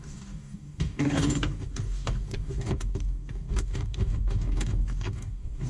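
Hand tools working on the starter motor's mounting bolts: irregular metallic clicks and knocks over a low rumble of handling noise, which grows louder about a second in.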